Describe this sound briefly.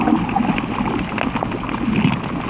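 Muffled underwater sound of bubbling and gurgling water, with scattered sharp clicks throughout.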